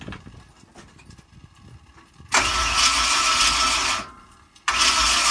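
Cold big-block V8 in a Ford F100, heard from under the truck: a low, uneven idle, then the engine is suddenly revved hard, a loud blast of exhaust with a steady high whine. It drops back briefly and is revved again near the end.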